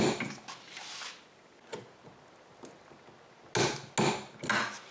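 Click-type torque wrench clicking sharply as it reaches its set torque on the clutch basket nut: two clicks at the start, then three more about half a second apart near the end.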